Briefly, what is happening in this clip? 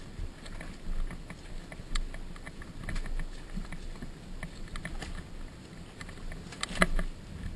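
Dirt bike riding down a rocky, dusty dirt track: a steady low rumble with scattered knocks and rattles as it goes over stones.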